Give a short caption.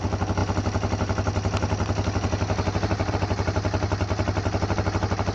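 Yamaha Warrior 350 single-cylinder four-stroke ATV engine idling steadily.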